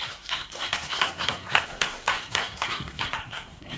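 A small audience applauding, many separate hand claps overlapping unevenly, dying away at the end.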